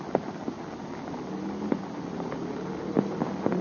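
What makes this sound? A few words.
vehicle engine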